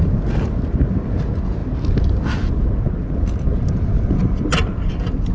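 Wind buffeting a phone's microphone as a steady low rumble, with a few short clicks about two and a half seconds in and again near the end.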